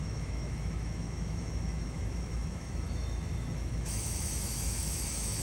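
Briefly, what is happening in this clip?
New Intercity Fleet (Mariyung) double-deck electric train moving slowly past, with a steady low rumble of its wheels on the track.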